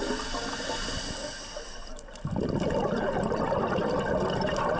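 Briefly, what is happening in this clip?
Scuba diver breathing through a regulator.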